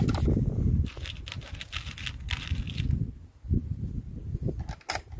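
Handling noise from an air rifle being picked up and readied: rustling of clothing and gloves with a few sharp clicks, the clearest one about four and a half seconds in.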